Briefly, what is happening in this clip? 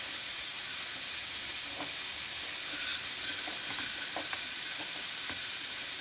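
Compressed air hissing steadily through an air-powered Vacula vacuum tool as it sucks old brake fluid out of a master cylinder reservoir, with a few faint knocks.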